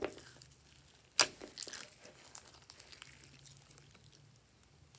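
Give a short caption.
Hands squishing, stretching and pulling apart glossy slime mixed with foam beads and sequins.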